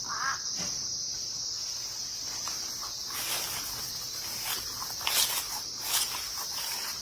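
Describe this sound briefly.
A steady, high-pitched chorus of insects, faint.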